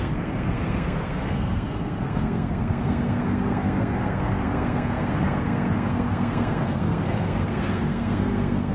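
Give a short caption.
Steady road traffic from cars and motorcycles driving along a busy multi-lane city road.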